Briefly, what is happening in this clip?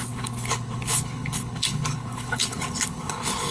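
Close-miked eating with chopsticks from a bowl held to the mouth: wet chewing, with many small sharp clicks and a few longer slurping or smacking sounds, over a low steady hum.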